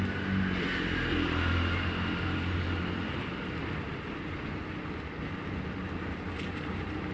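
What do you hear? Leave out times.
Stick (MMA) welding arc burning on a Mailtank MIG-200 inverter welder used in its stick mode, a steady hiss with a low hum underneath.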